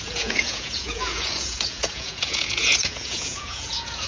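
Tamanduas feeding on a watermelon: a few sharp, wet clicks and smacks from mouths on the fruit, spaced irregularly, the loudest about three seconds in.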